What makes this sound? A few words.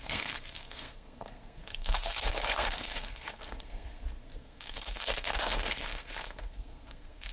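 card pack wrapper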